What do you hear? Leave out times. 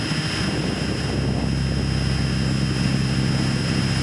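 Radio-controlled model aircraft's motor running steadily, heard up close from an onboard camera, with a steady high whine over the engine noise and rushing air.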